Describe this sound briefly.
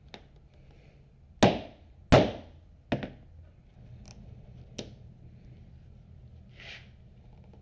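Mallet blows driving a 3/16-inch round hole punch through layers of bison and English bridle leather.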